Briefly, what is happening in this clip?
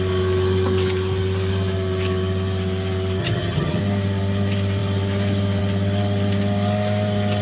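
Tohatsu 30 hp outboard motor running steadily at low revs under load.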